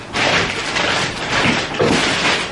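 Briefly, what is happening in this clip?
Rustling and shuffling as things are handled and moved about, a series of short swishes.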